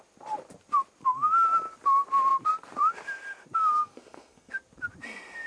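A person whistling a wandering tune in short stepped notes, ending on a higher held note, while something is handled and knocked about with repeated clicks and knocks.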